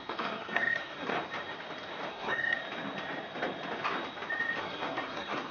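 Night outdoor sound: a steady high insect drone, with a short, high chirp repeating about every two seconds. Crackling rustles of movement through leaves and brush run underneath.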